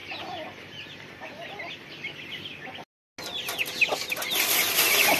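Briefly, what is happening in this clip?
A flock of young chickens peeping as they feed: a dense, busy run of short high cheeps.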